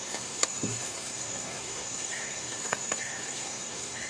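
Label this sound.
insects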